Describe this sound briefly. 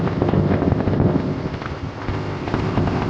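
Boat's outboard motor running at speed across open water, a steady engine drone under heavy wind buffeting on the microphone.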